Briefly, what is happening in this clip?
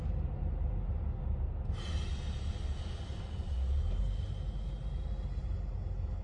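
Truck cab interior while driving: steady low engine and road rumble.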